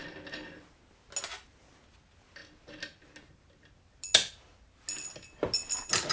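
A large steel nut spun along a threaded bolt clamped in a vise, rattling rhythmically and stopping about a second in, then sharp metallic clinks and rings as brass washers and the nut are handled and fitted onto the bolt, the loudest about four seconds in and a cluster near the end.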